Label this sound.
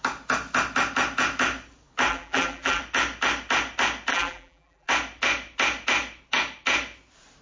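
hammer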